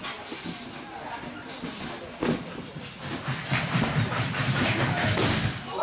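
Thuds and rumbling of a person running and landing on a sprung gymnastics tumbling floor: a sharp thump about two and a half seconds in, a rumbling stretch after it, and another thump near the end as he comes down on the floor.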